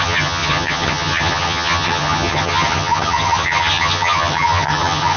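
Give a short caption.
Puppies feeding.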